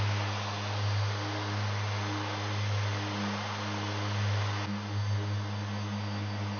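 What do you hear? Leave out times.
Random orbital sander with a 5 mm orbit on a soft interface pad, hooked to a dust extractor, running steadily while sanding primer on a car roof.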